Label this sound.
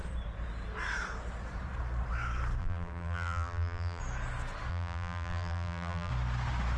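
crow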